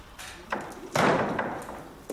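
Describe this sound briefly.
Pigeons cooing softly in a cattle barn, with a few light knocks and squeaks.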